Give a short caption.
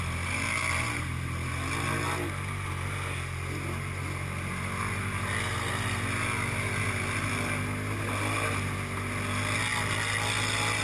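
Can-Am ATV engine running under throttle while wading through a muddy pond, its note revving up and down, with muddy water churning and splashing around the machine.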